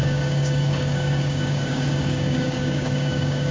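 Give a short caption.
Jet airliner's engines heard from inside the passenger cabin as the plane moves on the ground before takeoff: a loud, steady drone with a strong low hum and fainter higher tones.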